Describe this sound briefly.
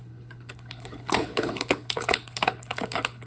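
Rapid clicking and crackling of small toy packaging being handled and pried open.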